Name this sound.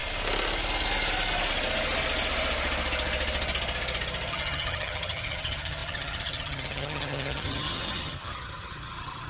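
motorcycle engine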